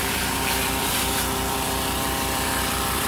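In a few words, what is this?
forage chopper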